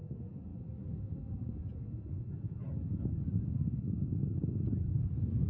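Low rumble of an Antares rocket's first-stage engines climbing at full thrust, heard from the ground, growing louder from about halfway through.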